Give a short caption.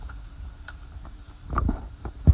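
Footsteps going down concrete stairs, picked up by a handheld phone with a low rumble of wind and handling on the microphone.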